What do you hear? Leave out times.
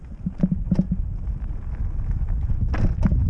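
Trek Roscoe 6 hardtail mountain bike running over rough trail.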